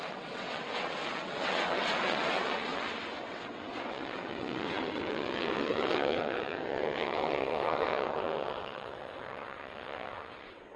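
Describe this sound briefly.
Boeing F/A-18 Super Hornet's twin General Electric F414 turbofan jet engines at approach power as the fighter flies a gear-down landing approach.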